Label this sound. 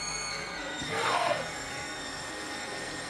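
lathe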